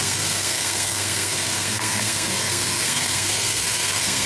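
Chopped onions and tomato sauce sizzling in a hot nonstick wok while a wooden spatula stirs them, with a single light knock about two seconds in.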